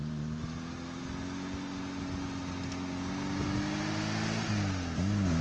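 VAZ 2101 with a swapped-in Niva 1.7-litre inline-four revving hard under load as the car spins its welded-diff rear wheels on grass. The engine note climbs steadily for about four seconds, dips briefly near the end, then comes back louder as the car gets close.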